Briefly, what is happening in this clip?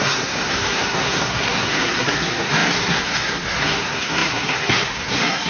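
Steam locomotive passing close by with a train of passenger cars.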